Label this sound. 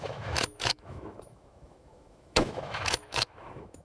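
rifle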